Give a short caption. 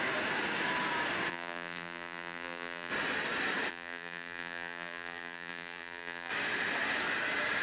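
Steam hissing steadily from a miniature steam locomotive, an even hiss with no exhaust beats.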